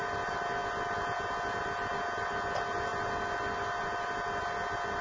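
A steady, even hiss-like noise with several held steady tones over it, unchanging in level.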